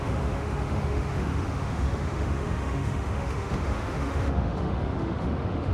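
Mountain stream rushing over rocks, a steady loud rushing noise with a deep rumble; the hiss in the upper range drops away suddenly about four and a half seconds in.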